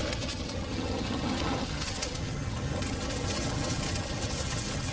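Handheld pyrotechnic star torch (JGWB Sternfackel Typ A) burning with a steady fizzing hiss and crackle as it throws sparks. A low rumble joins from about two seconds in.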